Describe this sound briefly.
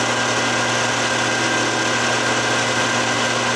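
Small metal lathe running steadily under power while turning the stem of a cast knob: an even motor and gear-drive hum with a few steady whining tones over the noise of the cut.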